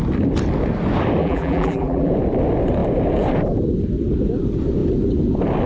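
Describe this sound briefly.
Wind buffeting the microphone of a pole-mounted action camera during a tandem paraglider flight: a loud, steady rumble with a few brief gustier flares.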